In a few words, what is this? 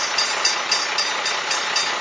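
crossing bell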